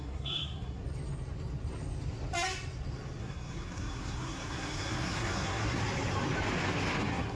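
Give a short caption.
Truck engine running steadily in low gear on a steep downhill, heard from inside the cab.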